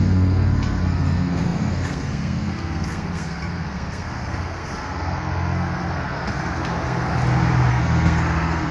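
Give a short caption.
A motor vehicle on the road outside.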